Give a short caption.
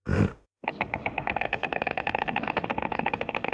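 Lion roaring bout: about six long, deep roars, each falling in pitch.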